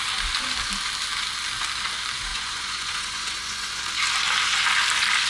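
Salmon fillets sizzling in hot butter and olive oil in a frying pan, a steady hiss that grows louder about three and a half seconds in as a second fillet is laid in.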